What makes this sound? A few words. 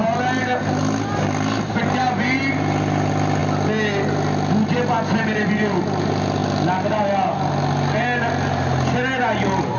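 tractor engine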